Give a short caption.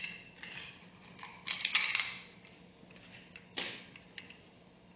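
Small hard plastic and metal parts being handled: the amber plastic marker light lens, its screws and a screwdriver.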